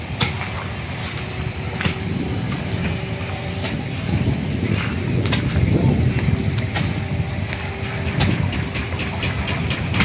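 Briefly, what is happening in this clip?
Footsteps and camera handling noise of someone walking on open ground, over a steady low rumble, with scattered light clicks throughout.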